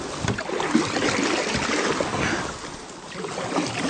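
River water rushing and splashing around a canoe as it is paddled, with some wind on the microphone.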